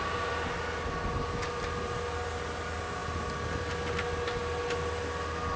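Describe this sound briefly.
Temperature-controlled exhaust fans and Antminer crypto-mining rigs running together: a steady drone with several held whining tones over a low hum.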